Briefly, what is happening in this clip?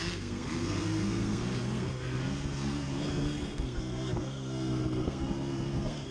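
Dirt bike engine running hard under the rider, its pitch climbing as it revs and dropping back, over and over.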